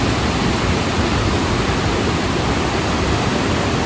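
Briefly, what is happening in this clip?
Iguazu Falls and the white-water river in the gorge below, an even, unbroken rushing of falling and churning water.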